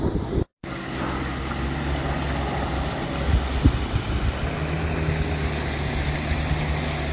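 A steady low mechanical hum over a faint wash of noise, starting after a brief dropout about half a second in; its pitch steps up slightly about four and a half seconds in.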